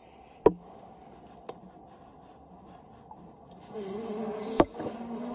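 Honeybees buzzing, growing louder about three and a half seconds in as the feeder jars are swapped and bees rise from the hive. Sharp knocks of glass feeder jars being handled and set down come about half a second in and, loudest, about four and a half seconds in.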